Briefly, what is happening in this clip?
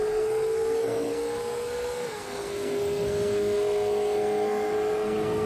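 Car engine accelerating hard.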